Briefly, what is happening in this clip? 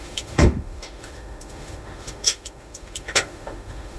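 Kindling wood being chopped into small pieces: about fifteen sharp wooden knocks at an uneven pace.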